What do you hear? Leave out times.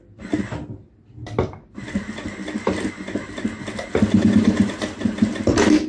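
Electric sewing machine stitching fabric: a few short bursts of stitching.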